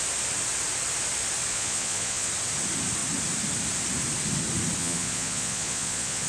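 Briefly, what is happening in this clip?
Heavy rain coming down steadily.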